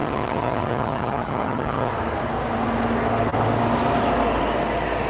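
Road traffic passing on the road below: a box truck and then a car go by, a steady noise with a low rumble that swells about three to four seconds in.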